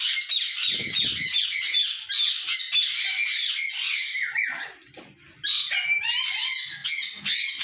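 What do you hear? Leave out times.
A group of caged ringneck parakeets squawking and chattering, many shrill calls overlapping almost without pause.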